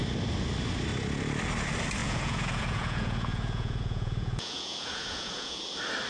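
BMW GS motorcycle's boxer-twin engine running loud and steady as the bike rides through a shallow creek crossing, cut off abruptly about two thirds of the way in. After that, a quiet outdoor background with a few short bird calls.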